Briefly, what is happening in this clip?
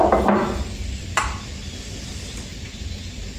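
Small wire whisk stirring melted chocolate and cream in a bowl, with a few short clinks and scrapes against the bowl. Birds chirp faintly in the background over a low rumble of ambient noise.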